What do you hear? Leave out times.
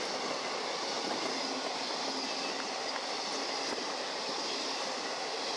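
Passenger coaches of an express train passing close by at speed: a loud, steady rush of wheels on rail with a few sharp clicks.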